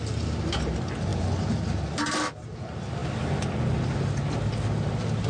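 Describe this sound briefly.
Steady low rumble of street traffic.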